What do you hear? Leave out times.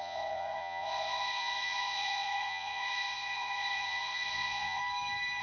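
Steam locomotive venting steam in hissing bursts.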